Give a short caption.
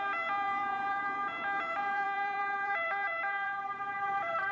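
Two-tone siren of an Italian fire service MAN TGS 18.320 water tanker, sounding loudly and steadily as the truck drives past, its pitch switching back and forth between two notes in a regular hi-lo pattern.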